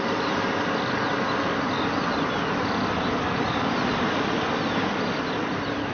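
Large Cat hydraulic mining excavator running steadily under load while it swings and dumps sand into a haul truck: a continuous diesel engine and machinery drone. Small high chirps sound over it throughout.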